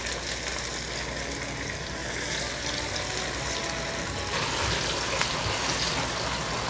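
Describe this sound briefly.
Sliced onions sizzling in hot oil while being stirred, early in browning them light brown.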